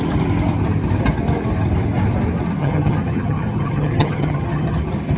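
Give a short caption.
An engine running steadily at idle, with a few sharp clicks over it.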